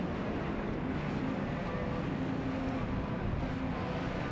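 Motorboat engines running steadily, mixed with wind and water noise.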